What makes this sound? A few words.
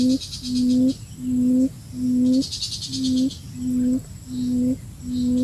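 quail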